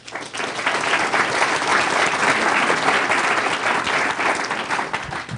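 Audience applauding in a lecture hall: a dense, steady patter of clapping that starts right away and thins out near the end.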